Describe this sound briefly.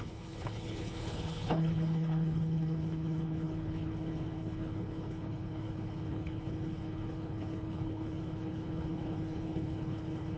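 Tow truck engine running steadily with a constant hum.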